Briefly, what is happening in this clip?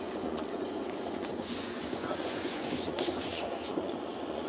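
Steady road and engine noise inside a moving car's cabin, an even rumble that holds level throughout.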